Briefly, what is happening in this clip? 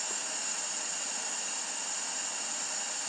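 Draft blower drawing air through a wood gasifier as it is lit: a steady high-pitched whine and hiss.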